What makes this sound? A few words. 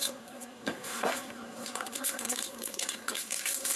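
tape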